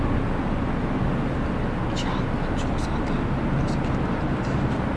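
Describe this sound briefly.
Marker writing on a whiteboard.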